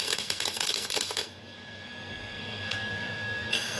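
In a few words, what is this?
MIG welder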